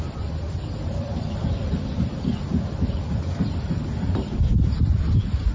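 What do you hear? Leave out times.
Hand wet-sanding with a 1000-grit block on a truck's wet clear coat.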